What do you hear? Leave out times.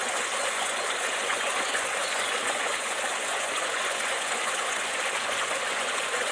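Stream water babbling steadily over stones in a small riffle.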